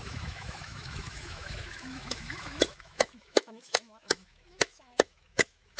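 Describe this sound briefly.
Water trickling.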